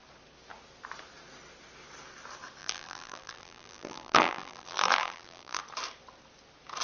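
Paper mailing envelope being pressed, crinkled and lifted, giving a few short rustles and crackles. The sharpest comes about four seconds in, and the rest follow over the last few seconds.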